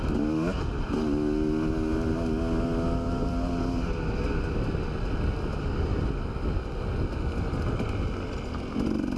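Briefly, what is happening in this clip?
Dirt bike engine running under the rider, its pitch climbing and falling back again and again as the throttle opens and eases off on a rough dirt track, over a steady low rumble.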